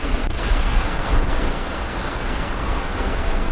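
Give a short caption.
Volvo L180H wheel loader's diesel engine running with a deep steady rumble as it works a pile of sugar beets.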